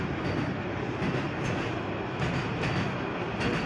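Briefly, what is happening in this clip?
Container freight train rolling past close by, its wagon wheels clacking over the rail joints in an irregular run of clicks.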